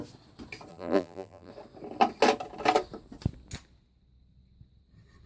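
Plastic lid of a Dudley Vantage concealed cistern being worked loose and lifted off: an irregular run of knocks, clicks and scrapes for about four seconds.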